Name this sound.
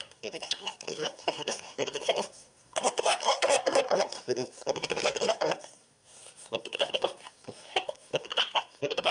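spider monkey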